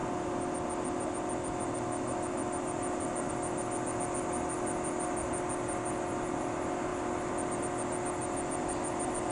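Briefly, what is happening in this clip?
A steady mechanical hum holding one pitch, with a fast, high, pulsing insect chirp above it.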